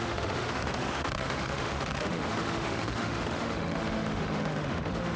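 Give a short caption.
Onboard sound of a supermoto motorcycle engine at full race pace. It revs up through the gears and drops back off when braking for corners, over and over through the lap, with heavy wind noise on the microphone.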